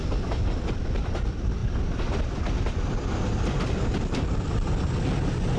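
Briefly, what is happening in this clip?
English Electric 16CSVT V16 diesel engine of a Class 50 locomotive working hard under full power just ahead, with wheels clattering over the rail joints, the din echoing in a tunnel.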